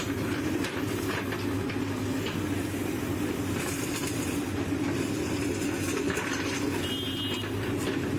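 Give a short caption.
Manitou backhoe loader's diesel engine running steadily as it digs, with scattered scrapes and clinks of gravel being moved.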